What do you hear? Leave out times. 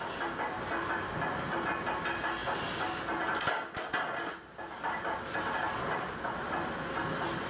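Mechanical punch press running with steady loud machine noise. A few sharp metallic clanks come as the press strokes, cutting hand-fed metal channel stock.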